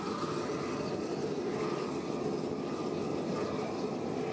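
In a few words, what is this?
propane torch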